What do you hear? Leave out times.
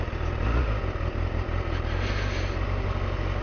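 Honda CBR1000RR Fireblade SP2's inline-four engine running steadily through its stock exhaust as the bike is ridden, heard as a quiet low rumble.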